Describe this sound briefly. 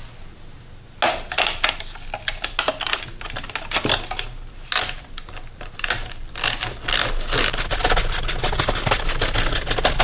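Ratcheting wrench clicking in quick runs as bolts and nylon-insert lock nuts are tightened, between single clicks and knocks of metal tools being handled.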